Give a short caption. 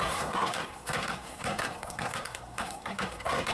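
Wooden spoon scraping and knocking against a stainless steel saucepan as thick choux pastry dough is stirred vigorously to beat in eggs, in rapid, irregular strokes.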